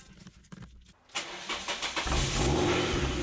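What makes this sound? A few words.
car engine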